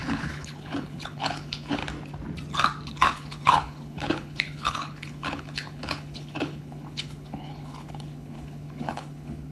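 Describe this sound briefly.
Close-up crunching and chewing of crisp pieces of ice dusted with matcha powder.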